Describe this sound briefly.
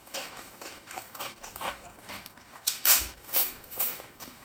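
A person chewing a mouthful of chicken biryani close to the microphone: a quiet run of short, sharp mouth clicks.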